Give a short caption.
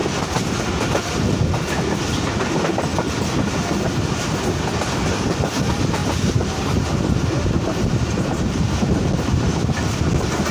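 Subak Raftar Express railcar running along the track, heard from on board: a steady, loud rumble of wheels on rails.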